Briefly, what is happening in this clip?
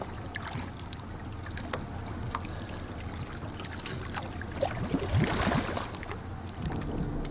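Water splashing and sloshing around a diver at the surface beside a small boat.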